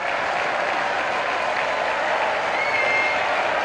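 A crowd applauding steadily, fading in at the start, with a short whistled note from the crowd about three seconds in.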